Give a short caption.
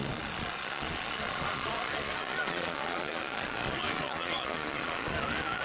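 Wind buffeting the microphone, a steady low rumble, over indistinct talking from a crowd of people gathered in the street.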